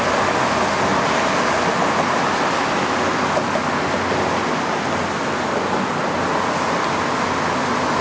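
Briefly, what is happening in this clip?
Steady traffic noise: engines and tyres of a line of cars and police SUVs passing on a highway.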